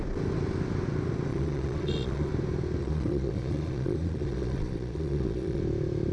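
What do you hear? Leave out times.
Motorcycle engine running under way, with a steady rumble and an engine note that wavers up and down as the throttle changes.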